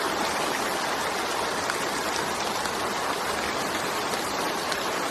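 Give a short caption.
Steady rain falling: an even hiss of countless drops that holds level throughout, with no distinct drips or gusts.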